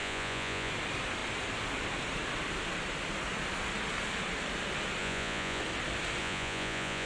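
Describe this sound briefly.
Steady rush of a swollen, muddy river pouring fast over rocks toward the Blangsinga waterfall, running high and brown after a night of rain.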